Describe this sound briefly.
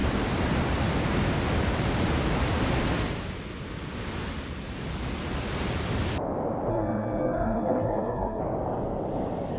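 Whitewater rushing loudly down a steep creek cascade, a steady noise of falling and churning water.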